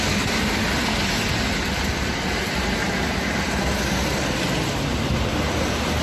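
Steady city street ambience: an even hum of road traffic, with no single sound standing out.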